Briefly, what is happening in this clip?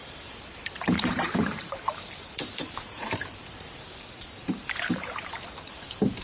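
Canoe hull and gear knocking and clicking as people shift and handle things in the boat: scattered light knocks and sharp clicks.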